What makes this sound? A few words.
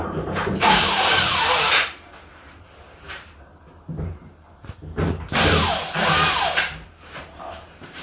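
cordless drill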